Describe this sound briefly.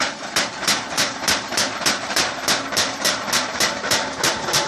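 Spring-clutch mechanical power hammer forging red-hot iron.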